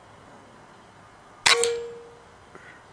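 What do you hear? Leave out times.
A single rifle shot at a rat: one sharp, loud crack with a short ringing tail.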